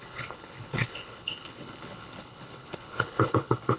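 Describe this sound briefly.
A pencil being twisted in a small handheld pencil sharpener, the blade scraping faintly as it shaves the wood.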